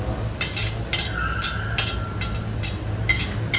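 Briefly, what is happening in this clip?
A large metal skimmer clinking and scraping against a ceramic serving plate and the big pilaf kazan as pilaf is dished out: a string of sharp clinks at irregular intervals over a steady low rumble.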